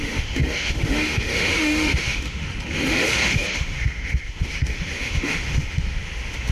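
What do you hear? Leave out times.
Enduro motorcycle engine heard close up from on the bike, revving up and down again and again as the rider opens and closes the throttle through a sandy track. Short knocks and clatter from the bike running over bumps come through between the revs.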